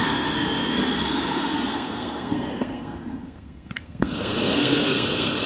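A person breathing slowly and audibly while holding a yoga pose: a long breath, a short pause with a faint click, then another breath.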